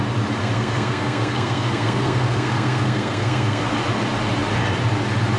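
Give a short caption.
1969 Oldsmobile 88's V8 engine running at idle.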